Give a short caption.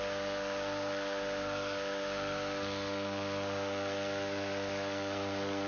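Copeland two-cylinder reciprocating hermetic compressor, its shell cut open, running on single phase: a loud, steady hum.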